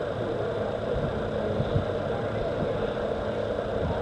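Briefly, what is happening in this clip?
Steady mechanical hum like an idling engine, with a low drone and no change in level.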